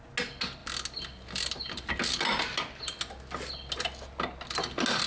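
Hand ratchet clicking in short irregular runs, with metallic clinks, as the freshly loosened 18 mm bolt holding the strut to the lower control arm is backed out.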